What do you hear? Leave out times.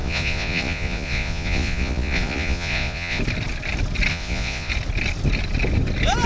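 Bells on a pair of racing bulls jingling without a break as they gallop pulling a bullock cart, over a heavy low rumble of wind on the microphone.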